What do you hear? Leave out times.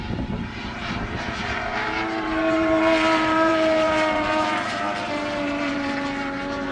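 Desert Aircraft DA170 twin-cylinder two-stroke petrol engine driving the propeller of a 40% Krill Yak 55 model aerobatic plane in flight.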